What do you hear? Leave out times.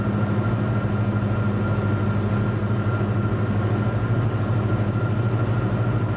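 Robin DR400 light aircraft's piston engine and propeller running steadily in cruise flight, heard from inside the cockpit as a loud, even drone with no change in pitch.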